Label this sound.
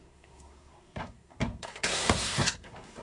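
cordless drill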